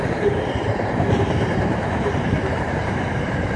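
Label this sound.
freight train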